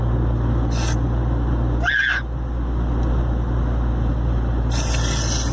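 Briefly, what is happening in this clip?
Steady low road and engine rumble inside a moving car.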